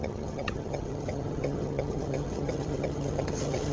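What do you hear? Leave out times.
Inside the cabin of a Lexus RX 450h: a steady, even ticking, typical of the turn-signal indicator, over low road and drivetrain noise.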